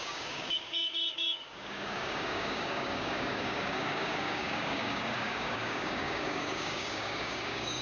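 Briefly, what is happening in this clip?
Steady street traffic noise with a city bus driving past.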